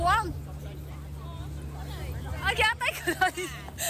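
Outdoor ambience of people's voices, with short bursts of talk near the start and again late on, over a steady low rumble.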